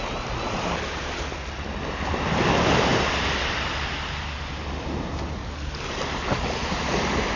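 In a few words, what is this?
waves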